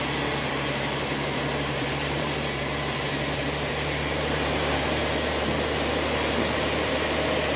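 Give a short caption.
Large sawmill band saw running and ripping a long timber beam lengthwise, a steady machine hum under continuous cutting noise that grows a little louder in stretches.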